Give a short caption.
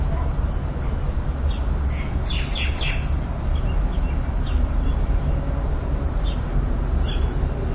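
Outdoor morning bird chorus: small birds chirping in scattered short bursts.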